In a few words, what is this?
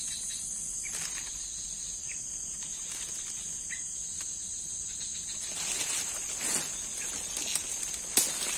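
insects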